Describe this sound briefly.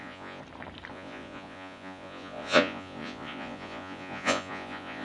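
A pot of sinigang na tilapia, a fish and vegetable soup in rice-wash broth, boiling steadily on the stove with a continuous bubbling, broken by a few sharp clicks.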